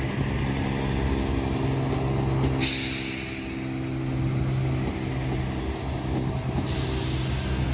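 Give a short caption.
Chiltern Railways Class 168 diesel multiple unit pulling out and passing, its diesel engines running steadily under power.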